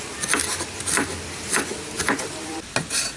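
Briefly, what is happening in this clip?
Stainless steel cleaver chopping through carrot onto a wooden cutting board: irregular knocks, some single and some in short quick runs.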